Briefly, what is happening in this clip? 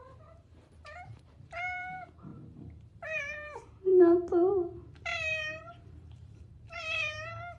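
A domestic cat meowing repeatedly.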